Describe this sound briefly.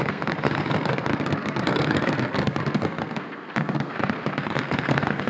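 Loud festival fireworks going off in a dense, unbroken barrage: countless bangs and crackles run together into one continuous din.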